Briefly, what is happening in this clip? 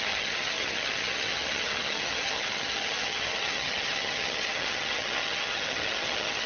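Large horizontal band sawmill running steadily as its blade rips lengthwise through a teak log: a constant machine drone with a steady high whine, unchanging throughout.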